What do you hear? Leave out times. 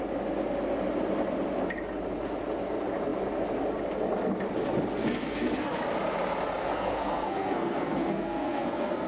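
Air-cooled Tatra diesel truck engines working hard as the heavy 8x8 and 6x6 trucks climb and descend steep dirt banks: a continuous heavy engine sound with rattle.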